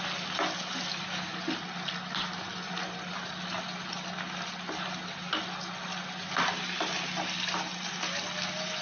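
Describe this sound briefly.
Seafood, chicken and onion sizzling in oil in a paella pan with a steady, crackling hiss. Now and then a wooden spoon knocks and scrapes against the pan as the food is stirred.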